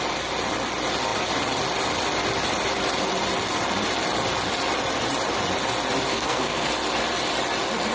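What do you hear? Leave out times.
Continuous MIG welding arc sizzling as sheet metal is welded, a steady hiss with no clear breaks.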